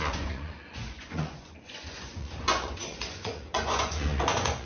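Office chair on casters rolled across the floor and sat in, with a low rumble at first, then a few short knocks and rubbing sounds as it is pulled up to the desk.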